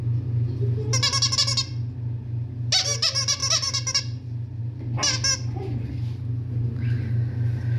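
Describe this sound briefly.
Miniature Australian Shepherd puppy whining in several short, high-pitched squeals, some sliding down in pitch.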